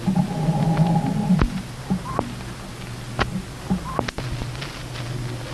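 A pause in an old broadcast recording: a faint low hum and a handful of sharp clicks, about four, spread over a few seconds.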